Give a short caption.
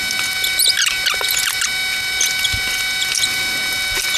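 Plastic parts bags crinkling and rustling, with small clicks of carbon-fibre parts and nylon standoffs being handled and a bag cut open with scissors.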